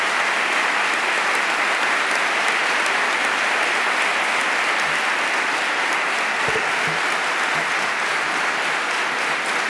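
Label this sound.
audience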